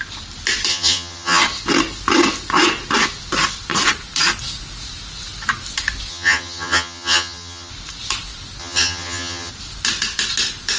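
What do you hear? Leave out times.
A metal spoon scrapes and presses pureed lemon and orange pulp through a stainless steel mesh sieve in repeated short strokes, straining the lemonade.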